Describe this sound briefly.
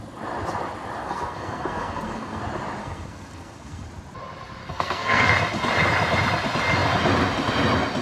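Trains passing level crossings in several short clips: a metro train, an articulated light-rail tram and a commuter train running by over the tracks.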